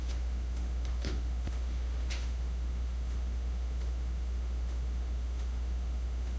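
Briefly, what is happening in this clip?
A 3D-printed plastic pendulum wall clock with a deadbeat escapement ticking.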